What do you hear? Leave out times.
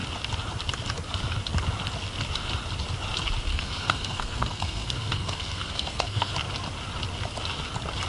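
Horses' hooves clip-clopping on a gravel dirt track, a steady run of irregular small knocks.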